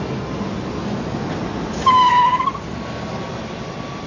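City street traffic ambience, a steady wash of passing-car noise. About two seconds in comes one short, loud, high tone lasting under a second.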